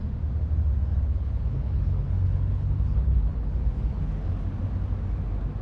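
Outdoor street ambience dominated by a steady low rumble, with no clear single event standing out.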